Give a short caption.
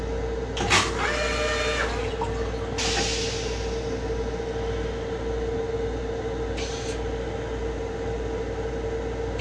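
Inside an M7 commuter railcar's restroom, a steady low rumble and a constant hum from the car, broken by a few sharp clicks and rattles.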